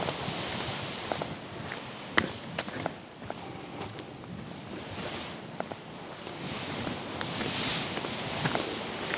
Sainte-Anne, Martinique - Trace des Caps
Sur le sentier reliant Sainte Anne à la plage des Salines, on entend l'océan en contre-bas, un hors bord, des oiseaux, en final l'appel d'une femme.